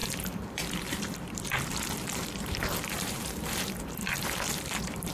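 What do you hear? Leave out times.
Wet, sticky sounds of saucy Chapagetti noodles being stirred and lifted in the bowl, with a handful of sharp clicks of utensils knocking against the dish.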